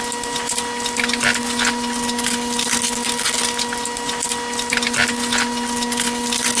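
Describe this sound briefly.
Blue masking tape being pulled off its roll and wrapped by hand, a run of small irregular crackles and clicks, over a steady hum.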